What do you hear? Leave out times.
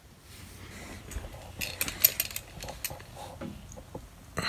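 Handling of steel locking pliers (vise-grips) while setting up to crimp a butt connector.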